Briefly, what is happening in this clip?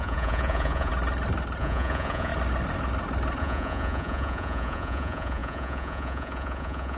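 Tractor engine running steadily, with a deep low rumble underneath.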